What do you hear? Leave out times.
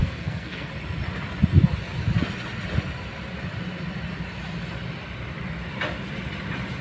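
Kobelco long-reach excavator's diesel engine running with a steady low rumble, with a few short metallic knocks.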